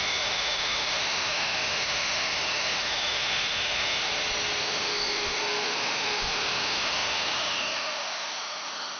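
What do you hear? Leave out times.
Evolution R185SMS sliding mitre saw starting up and running steadily as its new multi-material blade slides through a pine floorboard.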